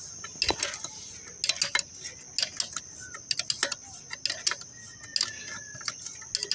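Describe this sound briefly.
Irregular sharp metallic clicks of a wrench working a bush puller on a motorcycle swingarm pivot while the bush is pressed, over a steady high hiss.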